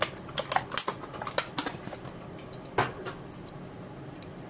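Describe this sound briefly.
Plastic blister pack of a Hot Wheels card being pried and peeled open by hand, giving irregular clusters of sharp crackles and clicks.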